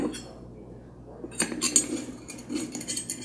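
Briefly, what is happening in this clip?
Small screws and camera-cage parts clinking and clicking as they are handled and fitted by hand into the grip and base plate.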